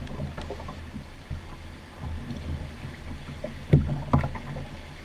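Steady rush of shallow river rapids around a canoe being poled, with a low rumble, and one sharp knock about four seconds in.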